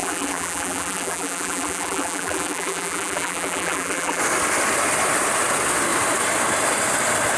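Small mountain stream running over rocks and a low cascade: a steady, faint rush of water.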